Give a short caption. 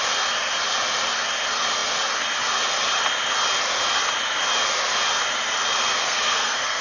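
Hand-held hair dryer blowing steadily on a wet watercolour painting to dry the paint: a continuous rush of air with a thin, steady high whine, wavering slightly as it is moved over the paper.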